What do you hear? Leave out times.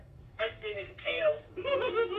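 A talking Olaf toy's recorded voice playing through its small built-in speaker, sounding thin and tinny.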